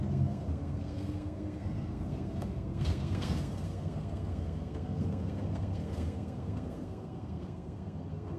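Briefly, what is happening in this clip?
Inside a city bus on the move: the engine and transmission run with a whine that rises and falls as it speeds up and slows, over a steady rumble.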